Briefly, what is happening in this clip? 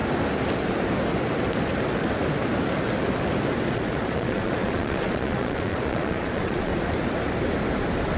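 Mountain river rushing steadily, with a few sharp clicks scattered over it.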